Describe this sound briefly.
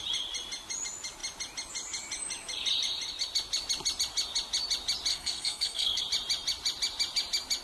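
Great spotted woodpeckers calling.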